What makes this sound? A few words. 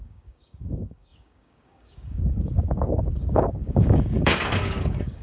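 bird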